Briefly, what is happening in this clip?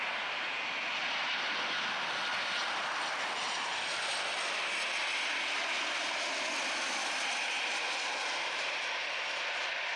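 Boeing 737-800 jet engines (CFM56-7B turbofans) on final approach and landing.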